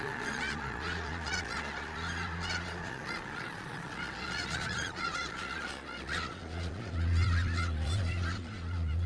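A large flock of snow geese calling: a dense chorus of many overlapping high honks and yelps. A low rumble runs underneath and grows louder about six seconds in.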